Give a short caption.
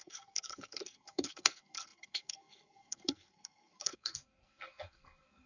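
Computer keyboard and mouse clicking in irregular runs.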